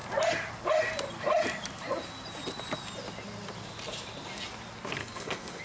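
Belgian Malinois puppy giving three short barks in quick succession, then a few sharp knocks near the end.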